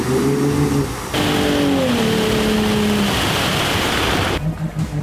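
Off-road Jeep's engine revving on a muddy track, its pitch rising. After an abrupt change the note drops and holds, with a rushing noise that cuts off sharply near the end.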